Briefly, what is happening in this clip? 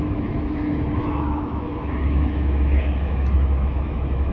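Steady rumble of road traffic.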